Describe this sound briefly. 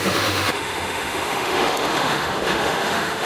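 Power tool cutting through the van's sheet-metal side wall.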